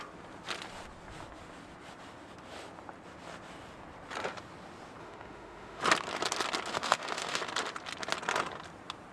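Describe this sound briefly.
Plastic food packaging crinkling on and off as it is handled.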